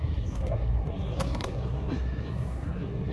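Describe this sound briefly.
Outdoor birds chirping, with pigeons cooing, over a low steady rumble. A few sharp clicks of pruning shears snipping stems come through now and then.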